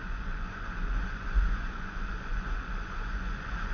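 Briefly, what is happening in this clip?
Wind rushing over the microphone, mixed with the steady running of a BMW GS dual-sport motorcycle's engine as it rides along a gravel road.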